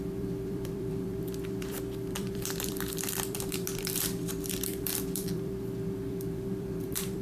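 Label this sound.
foil wrapper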